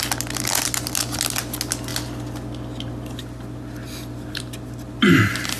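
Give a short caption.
The foil wrapper of a Topps Chrome baseball card pack is torn open and crinkled by hand.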